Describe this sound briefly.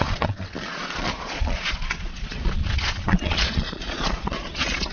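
Footsteps crunching through dry leaf litter, an irregular run of crackles and snaps, over a low rumble on the microphone.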